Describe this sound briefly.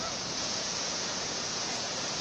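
Ocean surf.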